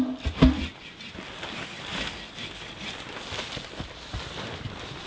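Two knocks with a short wooden ring, about three-quarters of a second apart, as a piece of firewood is struck down against a stump; the first is the loudest. Then a steady, even hiss.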